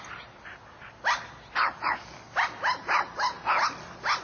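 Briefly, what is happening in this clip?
A small dog barking over and over: about a dozen short, high-pitched barks, some coming in quick runs of two or three.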